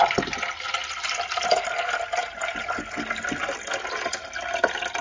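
Water pouring steadily into a clear plastic coffee-machine water reservoir. It starts abruptly and keeps going until near the end.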